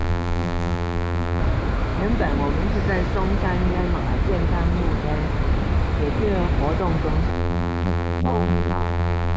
Station hall, High-speed rail train traveling through, Sony PCM D50 + Soundman OKM II
新竹縣 (Hsinchu County), 中華民國, 12 May, 18:39